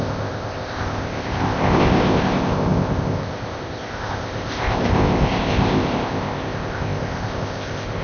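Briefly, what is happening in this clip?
Ocean waves breaking in surf.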